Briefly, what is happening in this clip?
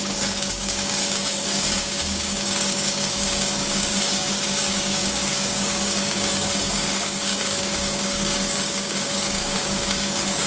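Flux-core MIG welding arc from a Daiden MIGI 135L welder crackling and sizzling in a continuous run over a steady hum. The arc burns without breaks, the wire feeding smoothly with the drive-roller tension set.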